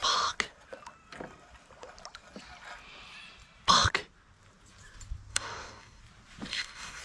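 A few short knocks and scuffs from fishing gear being handled in a plastic kayak, the loudest about three and a half seconds in.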